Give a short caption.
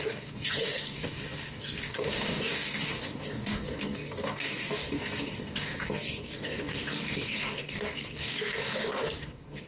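A kitchen tap runs on and off into the sink as strawberries and blueberries are rinsed in a colander.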